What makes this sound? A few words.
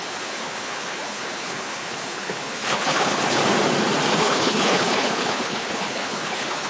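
ocean waves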